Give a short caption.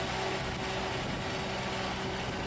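Mack heavy-haulage prime mover's diesel engine running steadily under load as it pulls a massive oversize load slowly on a multi-axle trailer.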